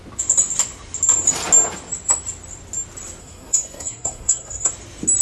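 A fistful of metal dog tags shaken and jingling, played back through a computer's speakers: quick, irregular clinks with a bright ring.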